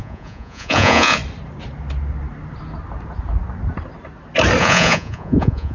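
Cordless drill-driver whirring in two short bursts, about three and a half seconds apart, as it backs out Torx screws from the cabin filter housing. A few light clicks follow.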